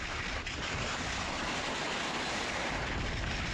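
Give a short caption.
Skis hissing and scraping over groomed snow during a downhill run, with wind rushing over the microphone.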